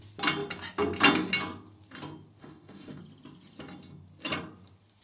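Narrowboat weed hatch cover being seated and its retaining clamp screwed down by hand: metal knocks and clatter as the steel cover goes in, then a run of clicks from the turning clamp handle, with two sharper clicks near the end.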